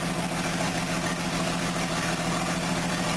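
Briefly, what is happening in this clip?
Hercules gasoline engine of a Kohler electric plant running steadily at constant speed, a loud, even hum with mechanical clatter over it.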